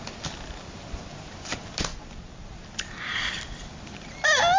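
Uno playing cards being handled and laid down: a few sharp clicks, then a soft rustle. Near the end, a girl's voice with a high, gliding pitch starts.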